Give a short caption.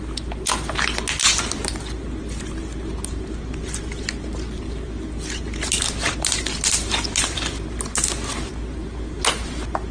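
Clear jelly slime being pressed and poked by fingers, giving sharp wet pops and clicks as air pockets burst.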